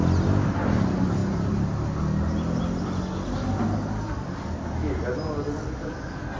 Same place, different day and hour.
San Jacinto de Buena Fe, Ecuador